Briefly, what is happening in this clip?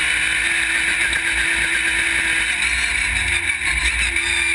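Off-road race buggy's engine running hard, heard on board, its pitch rising and falling over and over as the throttle opens and closes, over a constant rush of wind and rumble.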